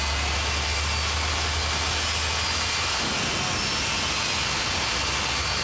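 Jet engine of a jet-powered big rig running: a loud, even rushing noise with a thin high whine on top, and a deep rumble that eases about two and a half seconds in.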